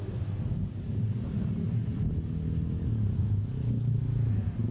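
Road traffic: motorcycle and car engines running past in a steady low drone that swells about three and a half seconds in.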